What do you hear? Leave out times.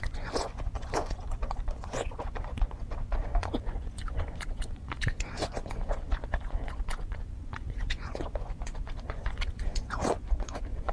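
Close-miked chewing and biting of soft, syrupy Indian sweets such as gulab jamun, with many irregular short mouth clicks and smacks.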